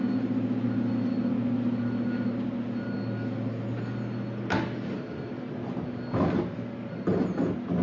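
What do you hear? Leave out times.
Side-loader garbage truck's diesel engine running steadily.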